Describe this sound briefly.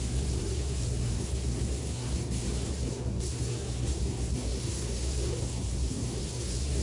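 Steady hiss of a gravity-feed compressed-air spray gun spraying glass coating onto a car's paintwork, over a steady low rumble.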